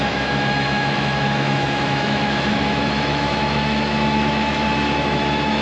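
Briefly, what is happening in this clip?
John Deere 3046R compact tractor's diesel engine running under load with its 72-inch mid-mount mower deck engaged, cutting tall grass, with a steady whine over the engine.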